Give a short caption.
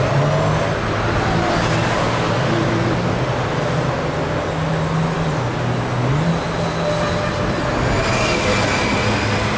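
Busy city road traffic: taxis and double-decker buses driving past, their engines rising and falling in pitch as they pull away.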